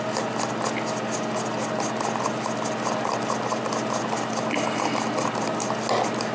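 A long screwdriver turning a screw out of a Yale cylinder lock: faint, quick metal-on-metal ticks and scratches, about five a second, with one sharper click near the end.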